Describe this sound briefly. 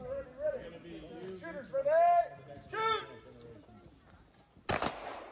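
Handgun shots in two rapid strings.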